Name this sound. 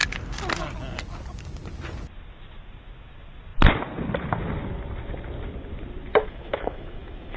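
gunshot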